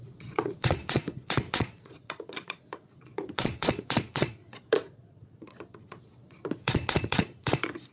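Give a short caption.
Pine hive-box parts being fitted together on a workbench.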